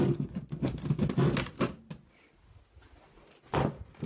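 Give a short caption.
VHS tapes and their plastic cases being handled.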